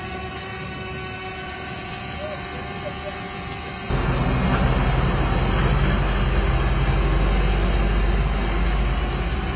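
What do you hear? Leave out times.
Small quadcopter drone's propellers running with a steady multi-tone whine.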